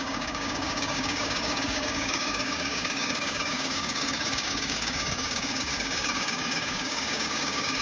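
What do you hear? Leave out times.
Steady running noise of a 7 1/4 inch gauge Romulus live steam locomotive moving along the track, heard from close behind on the driving position: the engine working and its wheels running on the rails.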